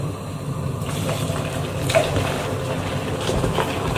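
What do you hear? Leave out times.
Kashmiri tea brew being poured back and forth between a saucepan and a steel jug to aerate it: a faint, uneven splashing pour with a few light knocks. The more it is aerated, the better the pink colour comes out.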